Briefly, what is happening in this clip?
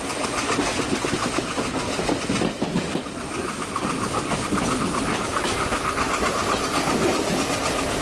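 Passenger train coaches rolling at speed, wheels clattering steadily over the rail joints, heard from an open coach door.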